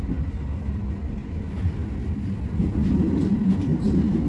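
Cologne Stadtbahn light-rail car running, heard from inside: a steady low rumble of wheels on rails and motors, growing louder about three seconds in.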